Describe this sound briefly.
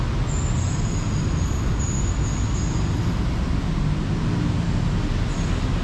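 Steady road traffic from a busy street below: a continuous rumble of passing cars and buses on wet roads.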